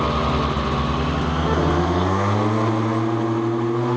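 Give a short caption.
Polini Thor 250 single-cylinder two-stroke paramotor engine and propeller on a two-seat paratrike.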